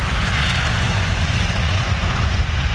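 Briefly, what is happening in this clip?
F-15E Strike Eagle's twin turbofan engines on the takeoff roll.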